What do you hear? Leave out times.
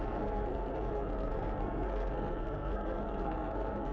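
Vehicle engine and road noise at a steady cruising speed, heard from inside a moving vehicle: a constant low rumble with a steady engine note that does not change.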